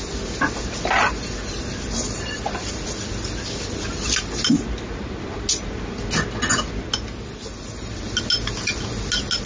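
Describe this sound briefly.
Metal spoon clinking and scraping against a ceramic bowl of blended spice paste, with light taps against a stainless steel bowl of fish.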